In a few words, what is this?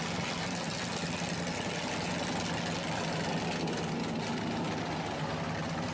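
car engine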